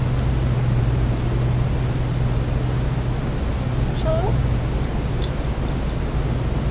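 Crickets chirping steadily in a high, even pulse over a low steady hum. A bird gives a short rising whistle about halfway through and a louder, wavering call near the end.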